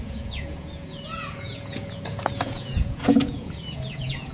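Birds chirping over and over in short, quick falling chirps, with a low rumble underneath and a few sharp knocks around the middle.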